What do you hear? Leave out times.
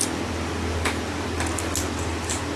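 Small plastic Lego bricks handled and pressed together in the fingers.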